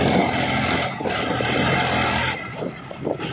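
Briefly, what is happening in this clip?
Powertrac 434 DS tractor's diesel engine running under load as the tractor and trolley are manoeuvred, its note surging and easing off several times, with a JCB 3DX backhoe loader's engine working alongside.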